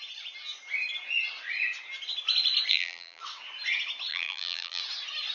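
Budgerigar chatter: a dense, continuous stream of overlapping chirps, warbles and scratchy squawks that cuts off abruptly just before the end.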